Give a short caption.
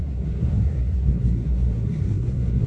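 Double-stack intermodal container cars of a Norfolk Southern freight train rolling past close by: a steady, deep rumble of steel wheels on rail.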